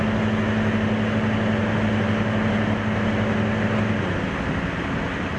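Light single-engine airplane's piston engine and propeller running with a steady drone, heard in flight. About four seconds in the tone drops and gets slightly quieter.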